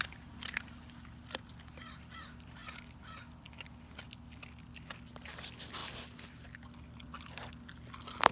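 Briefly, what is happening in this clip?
German Shepherd chewing a raw chicken leg.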